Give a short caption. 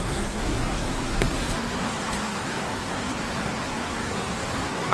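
Steady rushing of flowing water from a stream beside the campsite, even and unbroken, with a few faint clinks of camp utensils.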